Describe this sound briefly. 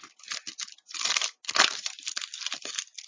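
A trading card pack's wrapper being torn open and crinkled by hand.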